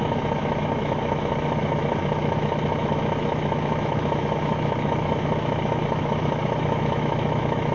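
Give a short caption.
Detroit Diesel Series 60 diesel engine of a 2001 MCI D4000 coach, heard from on board, idling steadily.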